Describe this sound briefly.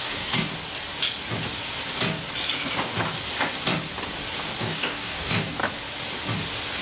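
Steam hissing steadily from a valve on top of a coal-fired Cornish boiler, broken by sharp metal knocks and clanks at irregular intervals as the fire is worked.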